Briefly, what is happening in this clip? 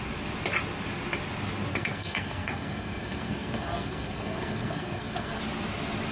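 A metal spoon clinks against a stainless steel bowl as it turns marinated pork ribs.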